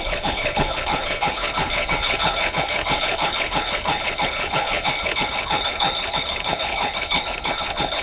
hoscheid, sound object, musikalische Zaungäste - hoscheid, sound sculpture, musikalische Zaungäste
and a third recording of the same object - this time shaking the object from the side
Projekt - Klangraum Our - topographic field recordings, sound art objects and social ambiences